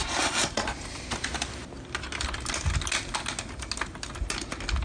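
Irregular small clicks and taps of armor pieces being handled and fitted onto the knees of a Godaikin Laserion die-cast toy robot, with the sharpest click about three seconds in.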